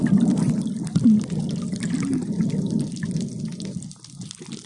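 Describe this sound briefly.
Water sloshing and bubbling around an underwater camera's housing as it moves below the surface: a low, uneven churning with small pops.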